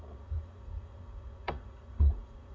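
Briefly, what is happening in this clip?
A steady electrical hum and buzz.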